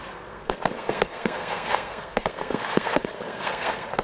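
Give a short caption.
Daytime fireworks going off in quick succession.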